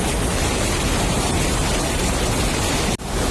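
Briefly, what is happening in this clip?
Water pouring over a low waterfall ledge and crashing into churning white water below, a loud steady rush close to the microphone.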